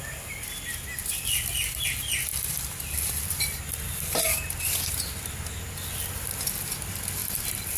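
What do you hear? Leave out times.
Rural outdoor background with chickens clucking now and then over a low steady hum, and a few sharp knocks.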